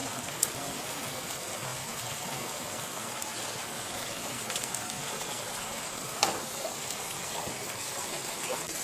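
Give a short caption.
Shallow rocky stream running steadily, a continuous trickling rush of water, with a few short sharp knocks now and then.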